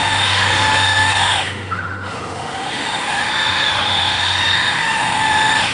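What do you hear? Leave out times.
Traxxas Rally VXL radio-controlled car's brushless electric motor whining, rising and falling in pitch as the car speeds up and slows down again and again, with brief breaks where the throttle is let off. A steady low hum runs underneath.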